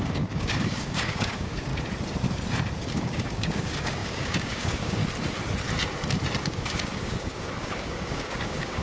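Sea wind buffeting the microphone in a steady, gusty rumble, over the wash of small waves breaking on the beach, with scattered short crackles.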